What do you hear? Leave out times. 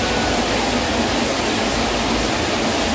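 Heavy rain falling: a steady, even hiss that does not change.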